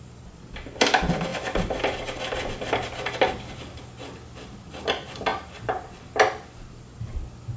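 Small steel screws clinking and a screwdriver clicking and scraping on the metal pull-start housing of an Evinrude 3 hp outboard motor as the housing's screws are put back in. A dense run of clinks about a second in, then single sharp clicks every half second or so.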